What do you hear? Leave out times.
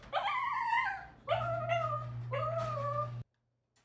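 A crated puppy whining and howling.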